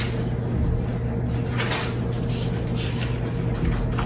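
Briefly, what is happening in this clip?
Classroom room tone: a steady low hum with scattered faint clicks and rustles.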